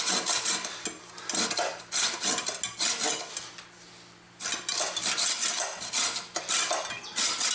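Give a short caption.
Coarse-toothed hand saw cutting through an old wooden axe handle at the head, in several spells of quick back-and-forth strokes with short pauses between.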